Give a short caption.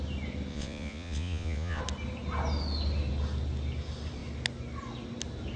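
Small birds chirping and calling in the trees.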